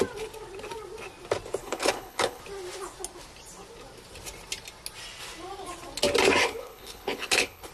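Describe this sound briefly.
Handling noise from an opened electric hot plate under repair: scattered clicks, taps and rattles of wire connectors and the metal housing being worked by hand.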